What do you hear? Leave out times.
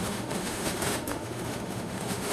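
Soft, irregular rustling and crinkling with a few light clicks as a plastic refrigerator basket is handled.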